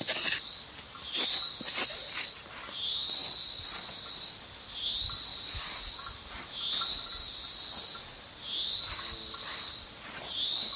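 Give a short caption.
A forest insect calling in a high, shrill buzz.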